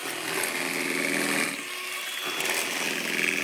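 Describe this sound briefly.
A few light knocks.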